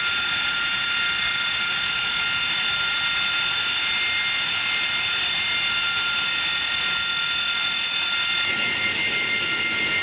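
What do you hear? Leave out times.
Jet engine of an AV-8B Harrier II, a Rolls-Royce Pegasus turbofan, running with a steady high whine of several pitches over a loud rushing noise. The mix of tones shifts a few times without a break.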